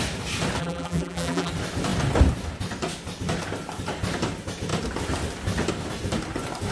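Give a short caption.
Automatic cartoning machine running: a steady mechanical clatter of its rotary turret and folding mechanism.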